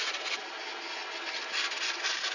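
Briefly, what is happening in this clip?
Coarse emery cloth rubbed by hand in rapid back-and-forth strokes over the metal differential mating flange of a 1994 Toyota 4Runner's rear axle housing.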